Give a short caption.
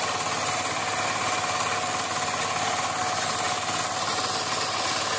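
VST Shakti 130 DI power tiller's single-cylinder diesel engine running steadily under load as its rotary tines churn the soil.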